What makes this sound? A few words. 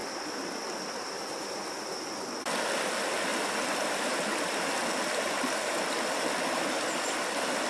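river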